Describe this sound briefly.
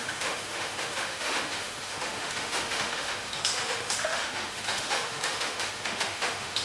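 Steady rain falling, with many small irregular drip-taps over an even hiss and a low steady hum underneath.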